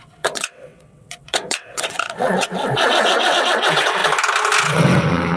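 Old Ford farm tractor's diesel engine being jump-started by shorting the starter with a screwdriver: a few sharp clicks, then it cranks and catches about two seconds in and runs loudly before fading near the end.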